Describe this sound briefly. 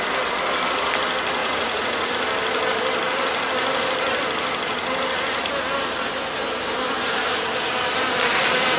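Honeybees buzzing at the entrance of a wooden hive: a steady drone with individual bees gliding up and down in pitch as they fly past, and a few short crackles. The hive has just been moved to a new site, and the bees are making orientation flights, hovering back and forth in front of it.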